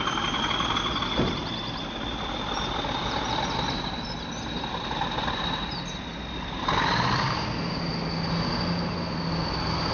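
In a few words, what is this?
diesel locomotive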